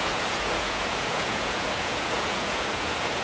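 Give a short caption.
Steady, even hiss of falling rain.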